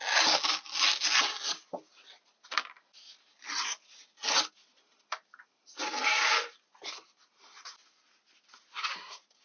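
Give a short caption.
Heavy watercolour paper being torn against a steel ruler in several tearing strokes.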